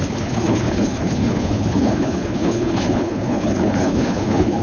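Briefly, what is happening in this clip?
Nankai Rapi:t electric train passing close by, wheels clacking over rail joints with a steady rumble.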